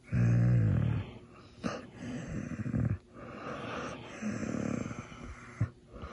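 German Shepherd puppy groaning with pleasure while her head is stroked: three low, drawn-out groans falling in pitch, the first the loudest, with breathy sighs between.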